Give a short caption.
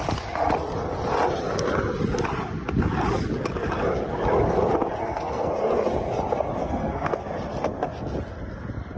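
Skateboard wheels rolling on concrete, a steady rumble with a few sharp clacks of the board.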